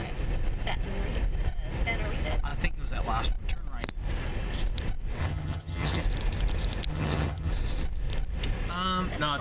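Car cabin noise while driving: a steady low rumble of engine and road. A single sharp click sounds about three and a half seconds in.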